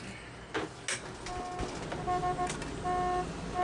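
Car horns honking again and again in backed-up, stopped traffic, some short toots and some longer blasts, over a low traffic hum. Two sharp clicks come about a second in, just before the honking starts.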